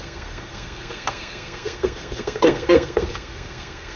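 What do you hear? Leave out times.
Hands handling a PlayStation 3's glossy plastic casing: a few light taps and clicks.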